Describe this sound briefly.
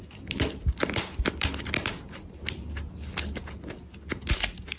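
Hands working hollow plastic toy-lollipop capsules open, with scattered sharp plastic clicks and taps.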